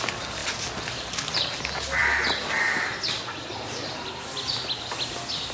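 Birds chirping with quick, short falling notes repeated throughout, and two louder calls a little over two seconds in.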